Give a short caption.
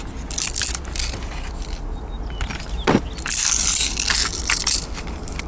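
Close handling noise: paper crackling and rustling.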